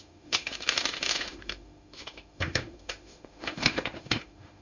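Crinkling and rustling of a small seasoning packet, handled by a gloved hand, as katsuobushi (bonito flakes) are shaken out over a bowl of udon, in a few short bursts.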